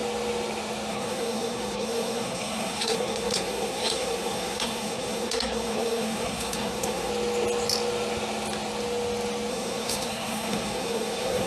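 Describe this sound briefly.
Metal gears and small parts of a KitchenAid mixer's gearbox clicking and clinking against the housing and a metal workbench as they are handled and fitted. There are scattered clicks.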